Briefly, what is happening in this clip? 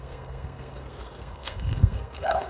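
A dog barking in short runs.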